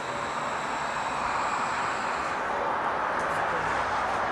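Steady rushing background noise, with a faint high thin whine for the first two seconds or so.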